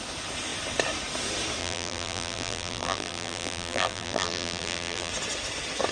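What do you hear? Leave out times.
Food sizzling in a pan over a wood fire while a utensil stirs greens and meat, with scrapes and clicks against the pan.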